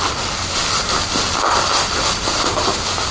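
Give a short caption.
Bubble wrap crinkling and crackling as it is unwrapped by hand.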